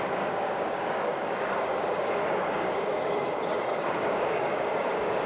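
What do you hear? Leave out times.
Electric passenger train crossing a steel lattice-girder railway bridge: a steady rumble with a faint whine held through it. Birds chirp above it.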